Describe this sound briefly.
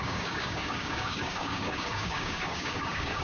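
Tap water running steadily into a sink during dishwashing, with light clinks here and there.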